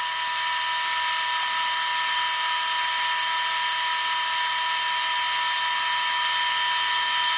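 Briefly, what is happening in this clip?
Portable line boring machine running steadily with its boring bar turning in the bore of an excavator link, a steady whine of several fixed tones over hiss.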